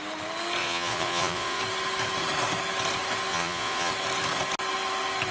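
Electric hand mixer running with its beaters whipping cream in a glass bowl: the motor spins up with a rising whine just after the start, holds a steady pitch, then winds down near the end. The cream is thickening toward stiff peaks.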